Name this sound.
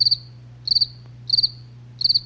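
cricket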